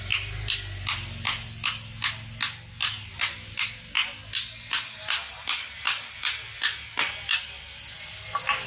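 Small hammer tapping the end of a billhook's wooden handle at about three sharp blows a second, seating the handle on the blade's tang. The blows stop about seven and a half seconds in, followed by a few scattered taps.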